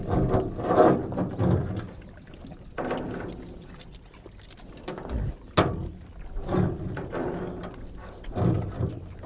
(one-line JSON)
{"title": "Woodbridge, UK - pigs chewing stones", "date": "2022-05-02 17:28:00", "description": "sows reared outdoors on an industrial scale in bare sandy soil continually, audibly chewing on stones which they drop and play with in their empty metal troughs; abnormal behaviour expressing frustration with nothing to forage, a way of managing stress and coping with a poor diet.\nMarantz PMD620", "latitude": "52.12", "longitude": "1.45", "altitude": "21", "timezone": "Europe/London"}